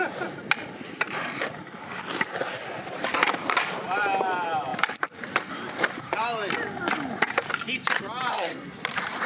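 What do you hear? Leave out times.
Scooter and skateboard wheels rolling over concrete in a skatepark bowl, with frequent sharp clacks of decks and wheels hitting the concrete. Voices and a laugh are heard in the background.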